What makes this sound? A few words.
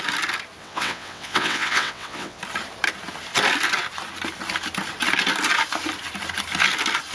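trowel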